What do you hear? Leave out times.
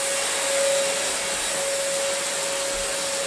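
BlitzWolf BW-AR182 cordless stick vacuum running on a carpet.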